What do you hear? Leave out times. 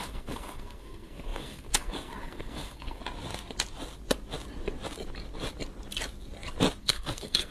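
Biting and chewing of shaved ice topped with matcha, a dense, irregular run of crunches and crackles.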